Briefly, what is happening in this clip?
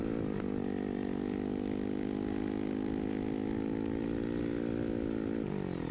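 Motorcycle engine running steadily as the bike is ridden, recorded from the rider's seat. Its pitch dips and climbs several times as the throttle is eased off and opened again.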